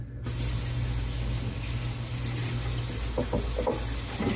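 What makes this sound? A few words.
water tap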